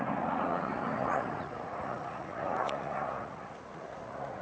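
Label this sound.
airplane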